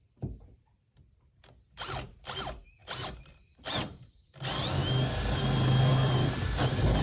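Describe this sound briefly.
Cordless drill boring pilot holes through the coop's wooden wall siding. There are a few short bursts.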